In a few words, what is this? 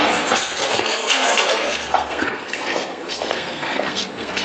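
door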